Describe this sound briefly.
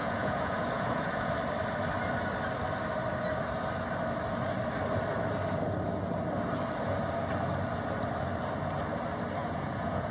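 Diesel engine of a crawler dozer running steadily under load as it tows a disabled mud truck out of the bog.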